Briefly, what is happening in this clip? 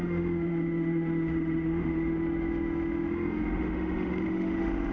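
Suzuki DR-Z400 supermoto's single-cylinder four-stroke engine running at road speed, its pitch rising and falling gently with the throttle through the bends, with wind rush underneath.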